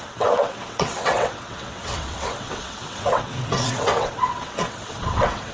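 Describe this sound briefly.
Wooden spoon stirring and scraping a stir-fried vegetable filling of cabbage, peppers and carrots in a large speckled stone-coated pan, in irregular strokes over a faint sizzle.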